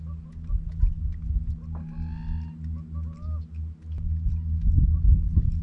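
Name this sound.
animal call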